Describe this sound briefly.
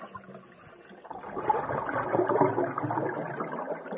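Muffled underwater noise heard through a submerged camera in a pool: the rushing and gurgling of scuba divers' exhaled bubbles and water movement.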